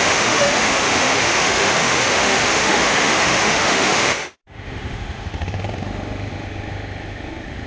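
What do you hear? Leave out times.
Heavy rain pouring down, a loud, steady rush of water streaming off a roof edge onto the trees.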